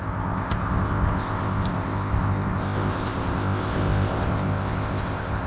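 Steady low background rumble with a soft hiss, swelling slightly in the second half, with a faint tick about half a second in.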